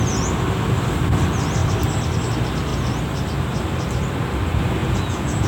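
Outdoor ambience: a steady low rumble with many short, faint, high-pitched chirps repeating over it.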